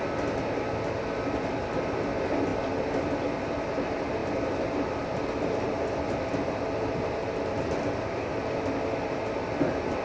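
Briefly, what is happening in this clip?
JR 211 series electric train running at line speed, heard aboard its motor car with externally ventilated traction motors: a loud, steady motor and fan whine over wheel and track rumble.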